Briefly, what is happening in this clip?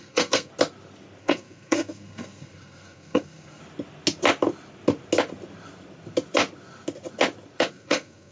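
Kitchen knife chopping apples on a cutting board: sharp, irregular knocks of the blade striking the board, often two or three in quick succession.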